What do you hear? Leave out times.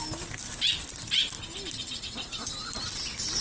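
Young zebra doves flapping their wings in repeated flurries as they jostle over food, with short high chirps in between.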